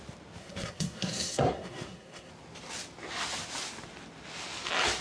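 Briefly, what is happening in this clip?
Packaging being handled: a cardboard insert and a foam packing block rustling, rubbing and knocking, with plastic wrap crinkling.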